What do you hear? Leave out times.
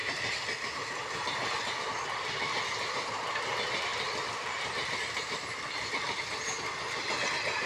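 Passenger coaches of an express train rushing past at speed, a steady loud rush with the wheels clattering over rail joints throughout.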